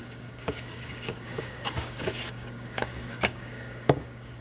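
Items being handled and lifted out of a cardboard shipping box: scattered light knocks and rustles of cardboard, paper and plastic packaging, the sharpest knock about four seconds in. A steady low hum runs underneath.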